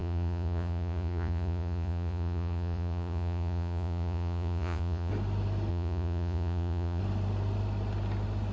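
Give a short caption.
Compact excavator's diesel engine running steadily at a constant speed, with a few faint clicks and scrapes on top.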